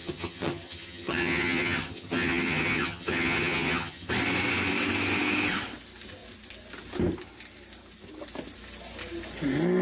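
Small electric food chopper pulsed four times in quick succession, its motor whirring for about half a second to a second and a half each time as it chops ham with mayo and pickles. A single sharp click follows a little later.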